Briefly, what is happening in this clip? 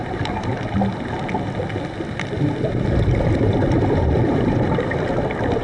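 Underwater sound on a coral reef heard through a camera housing.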